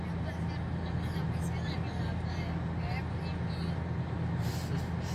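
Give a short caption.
Steady road and engine noise inside a moving car's cabin, a loud even drone with a low hum underneath.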